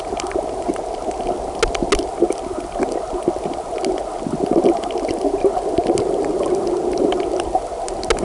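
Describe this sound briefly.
Muffled underwater water noise, a dull wash that swells and fades, with a few sharp clicks.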